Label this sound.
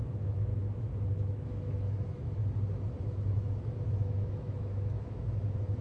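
machine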